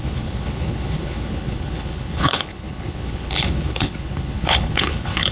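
Handling noise from a small cosmetic cream jar being turned in the fingers: a short crackling rustle about two and a half seconds in, then several light clicks and taps.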